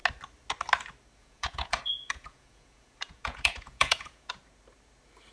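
Computer keyboard being typed on, faint clicking keystrokes in three short runs with pauses between, as a name is entered into a text box; the typing stops about a second before the end.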